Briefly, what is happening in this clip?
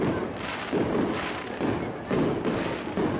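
Aerial fireworks display.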